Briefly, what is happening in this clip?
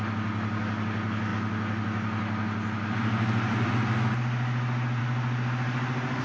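Class 55 Deltic diesel locomotive standing with its twin Napier Deltic two-stroke engines idling: a loud, steady low drone.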